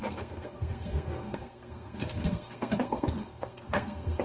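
Silkie chickens pecking at cooked chicken bones on a tile floor: faint, scattered taps of beaks striking bone and tile.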